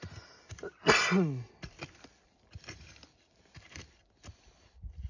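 Small hand pick striking dry, stony soil in repeated knocks. Two short cries that fall in pitch, one at the start and one about a second in, are louder than the digging.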